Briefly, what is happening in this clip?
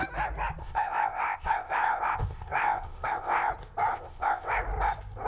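Two small dogs yipping and barking excitedly in rapid, repeated bursts, their excitement at heading to the park.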